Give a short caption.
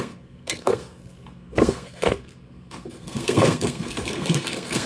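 Food packaging being handled: plastic-wrapped instant noodle packs crinkling, and a series of sharp knocks as noodle cups and boxes are set down on a table.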